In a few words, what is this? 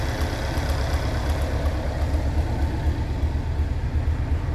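van engine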